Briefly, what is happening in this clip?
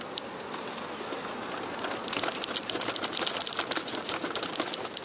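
Steady city street traffic noise.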